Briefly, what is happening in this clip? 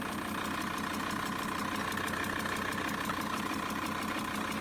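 Volkswagen T4 2.5 TDI five-cylinder turbodiesel idling steadily, heard close up in the engine bay.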